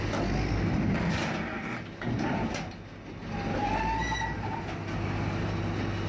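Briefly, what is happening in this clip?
Heavy equipment engine running steadily at a constant hum.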